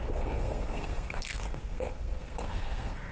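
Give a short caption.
Close-up eating sounds: chewing and biting through a mouthful of rice and pork leg curry, with many small wet mouth clicks and crunches at an uneven pace.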